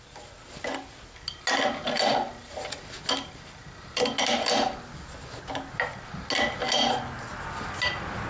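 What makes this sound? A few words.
wrench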